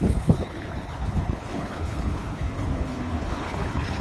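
Nova Bus LFS city bus pulling away and passing close by, its engine and road noise running steadily over street traffic, with a few knocks in the first half second.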